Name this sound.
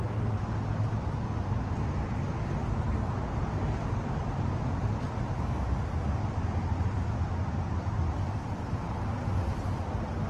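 traffic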